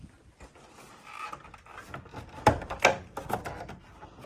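Scattered clicks and knocks of plastic casing parts being handled and worked loose on a ductless mini-split indoor unit under disassembly, with a cluster of sharp clicks about three seconds in.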